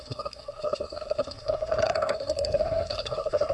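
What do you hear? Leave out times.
Underwater sound.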